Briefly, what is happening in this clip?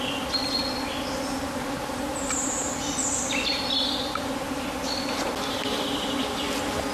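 Steady buzzing drone of insects, an even low hum.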